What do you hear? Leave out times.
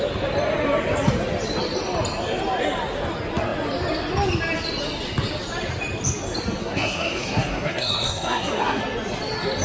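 Basketball game in a gym: a ball bouncing on a hardwood court, short high sneaker squeaks and players and spectators calling out, all echoing in the large hall.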